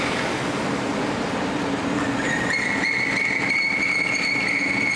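Continuous nut roasting machine running: a steady, loud mechanical drone with a constant high whine over a lower hum. About halfway through, the whine dips briefly in pitch, then steps back up.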